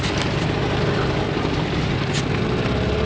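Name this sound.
outboard motor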